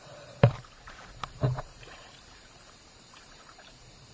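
Two sharp thuds about a second apart, with a few lighter knocks and faint splashing of water.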